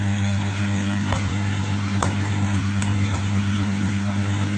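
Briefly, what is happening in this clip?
Steady low hum throughout, with a few faint clicks of small plastic parts and screws as a power-cord plug is taken apart with a screwdriver.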